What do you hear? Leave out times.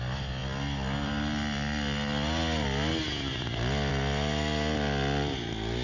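Single-cylinder 250 cc dirt bike engines revving hard, the pitch rising and falling in repeated surges while a rear wheel spins in loose sand on a slope.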